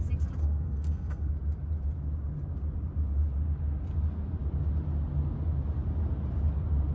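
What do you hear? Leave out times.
Road noise heard inside a moving car: a steady low rumble of engine and tyres.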